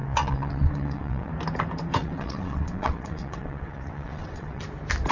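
Scattered light clicks and taps from hands handling the steel handle of a pneumatic air bag jack and its brass valve fittings, over a steady low hum.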